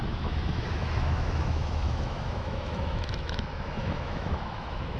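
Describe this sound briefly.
Wind rushing steadily over the microphone of a camera on a moving bicycle, with road traffic passing alongside.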